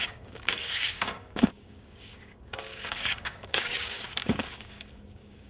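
Skis scraping along a metal handrail in two slides, each ending in a sharp thud as the skier lands.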